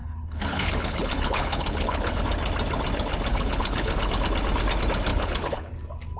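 Honda 7.5 hp four-stroke outboard engine catches about half a second in, runs with an even rapid firing beat for about five seconds, then dies. This is on a freshly cleaned carburettor, and the owner later blames the weak running on a brittle fuel filter restricting fuel flow.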